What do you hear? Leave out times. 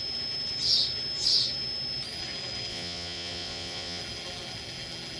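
Drill motor running slowly: a steady low hum under a thin high whine.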